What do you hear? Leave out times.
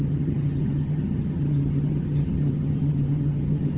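John Deere S780 combine running steadily under load while harvesting corn: a deep, even engine and machinery rumble.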